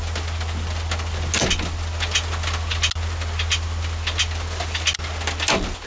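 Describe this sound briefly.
Turn-signal flasher clicking steadily as the newly wired turn signal switch is tested, showing the signals now work, with a few louder clicks from the switch lever being moved.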